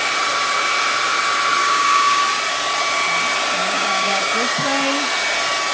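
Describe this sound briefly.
Handleless hair dryer running steadily: a continuous rush of air with a steady high whine.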